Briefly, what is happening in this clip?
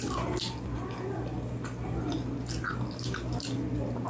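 Wet chewing and slurping of food, with many scattered sharp mouth clicks and smacks, over a steady low hum.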